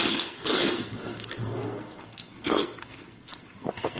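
Close-miked eating sounds from a sheep's head in spicy sauce: biting and chewing meat off the jawbone, then sucking on a bone, with loud wet bursts at the start, about a second in and near three seconds, and small clicks near the end.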